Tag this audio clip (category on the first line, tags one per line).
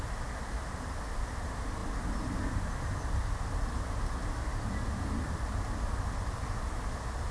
Soundscapes > Nature
phenological-recording
alice-holt-forest
soundscape
raspberry-pi
nature